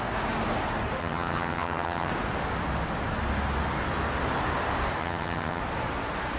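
City street ambience: a steady wash of road traffic noise with faint voices mixed in, fading in at the start.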